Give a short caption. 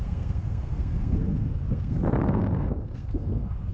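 Loud wind buffeting on a helmet-mounted camera's microphone as a mountain bike descends a dirt trail at speed, mixed with knocks and rattles from the bike over rough ground.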